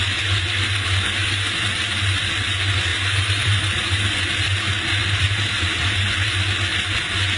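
Steady rush of airflow and jet engine noise heard from a camera under an airliner's fuselage in flight, over a deep steady hum, as the main landing gear extends into the airstream.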